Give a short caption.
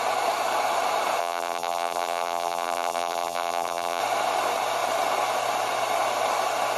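Mockmill electric stone grain mill running steadily, its motor humming under the grinding rasp of the stones as it mills oven-dried nixtamalized corn into flour.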